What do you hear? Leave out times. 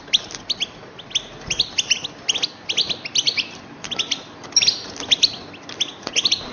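European goldfinch calls.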